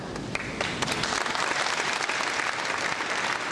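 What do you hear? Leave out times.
Audience applauding.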